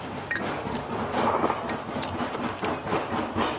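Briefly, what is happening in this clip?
Eating at a table: chewing, with chopsticks and metal spoons clicking and clinking against dishes and stone pots many times.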